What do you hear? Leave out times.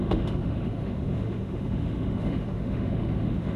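Narrow-gauge LXD2 diesel locomotive running under way, with a steady engine drone and a few faint clicks.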